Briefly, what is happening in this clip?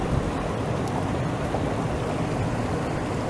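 A river flowing over stones makes a steady, even rush of water.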